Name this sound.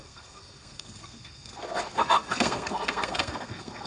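chicken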